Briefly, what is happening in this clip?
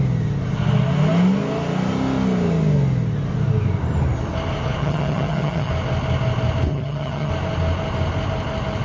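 A 6.0-litre Power Stroke turbo-diesel V8 in a 2006 Ford F-350, heard from beside its tailpipe, idles steadily.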